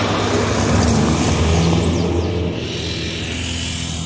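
Road traffic on a hillside street: a motor vehicle's engine hum and tyre noise over the general traffic, easing off a little after about two seconds.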